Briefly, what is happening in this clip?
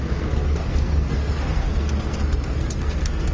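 Vauxhall Frontera Sport driving over a rough off-road track, heard from inside the cabin: a steady low engine and drivetrain drone with constant knocks and rattles as the body jolts along.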